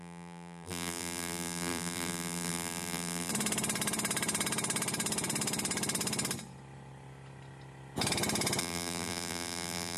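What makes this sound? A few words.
impact wrench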